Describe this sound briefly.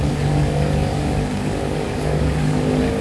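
A motor running steadily, a constant low hum with a few steady pitched tones.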